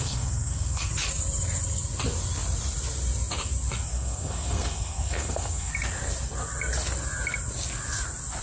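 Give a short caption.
Steady high-pitched insect chirring.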